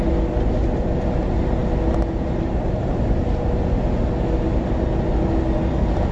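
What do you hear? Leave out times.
Cab noise of a moving semi-truck: a loud, steady low rumble of engine and road with a constant hum over it.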